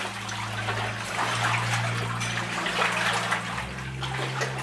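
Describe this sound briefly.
Water splashing and sloshing irregularly as a caver crawls and wades through a flooded cave stream passage.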